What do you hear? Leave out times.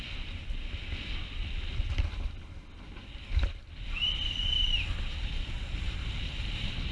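Rushing wind on the microphone and road noise from a downhill mountain bike running fast over cobblestones.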